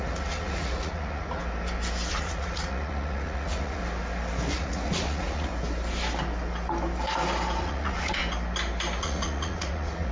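Small clicks and taps of wood and metal as pen blanks and bushings are fitted onto a wood lathe's pen mandrel and the tailstock is brought up, with the loudest cluster about seven and a half seconds in, over a low steady hum.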